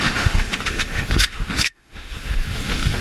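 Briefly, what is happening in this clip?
Small youth snowmobile engine running with wind rushing over an action camera's microphone.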